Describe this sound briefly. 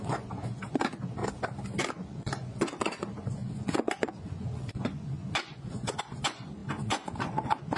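Metal pet-food tins being set down, stacked and slid into rows on a shelf: many small irregular clinks, knocks and scrapes over a steady low hum.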